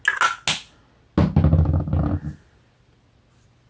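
Handling noise from a makeup pump bottle and hands: three or four sharp clicks and taps in the first second, then about a second of low rubbing or rumbling.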